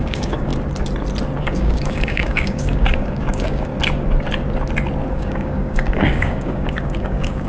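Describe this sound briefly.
A person eating close to the microphone: chewing and biting into food with many small wet mouth clicks and crunches, over a faint steady hum.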